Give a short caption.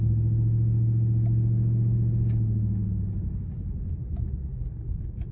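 Ford Mustang 4.6-litre V8 running under way, heard from inside the cabin.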